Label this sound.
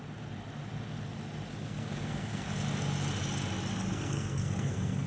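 motorcycle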